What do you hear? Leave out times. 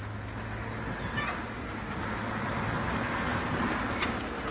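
Diesel engine of heavy earthmoving machinery running under varying load, its low drone rising and falling several times, with scattered sharp knocks and clanks.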